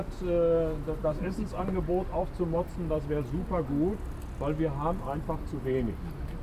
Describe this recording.
We are joining here a guided tour through the city’s art and artists’ quartiers, the “Martin-Luther Viertel” in Hamm. Chairman Werner Reumke leads members of the area’s support associations (“Förderverein des Martin-Luther-Viertels”) through the neighborhood. Only two weeks to go till the big annual Arts-Festival “La Fete”… Wir folgen hier einer ausserordentlichen Stadtführung durch das Martin-Luther-Viertel, das Kunst und Künstlerviertel der Stadt. Werner Reumke, Vorsitzender des Fördervereins begeht das Quatier zusammen mit Vereinsmitgliedern. Nur noch zwei Wochen bis zum grossen jährlichen Kunst- und Kulturfest “La Fete”… recordings are archived at: